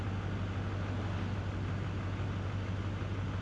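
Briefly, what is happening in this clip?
2001 LB7 Duramax 6.6 L V8 turbodiesel in a Silverado 3500HD cold-started.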